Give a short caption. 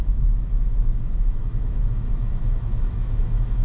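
2023 Chevrolet Tahoe Premier with its 5.3 L V8 being driven: a steady low rumble of engine and road noise.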